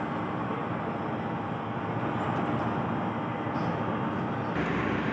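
Steady machinery noise running without a break, a continuous mechanical hum. Near the end it suddenly becomes deeper and heavier.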